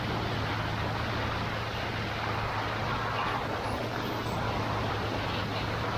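Off-road vehicle driving steadily along a flooded road: a constant low engine hum under a wash of tyre and water noise.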